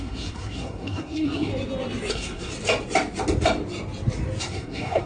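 Steel kitchen pots and utensils clinking and scraping as they are handled, with a couple of sharper metal knocks about two and a half seconds in.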